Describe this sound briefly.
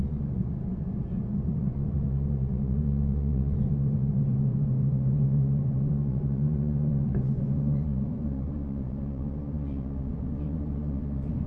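Mercedes-Benz O 530 G Citaro articulated city bus running with its diesel engine and Voith automatic gearbox.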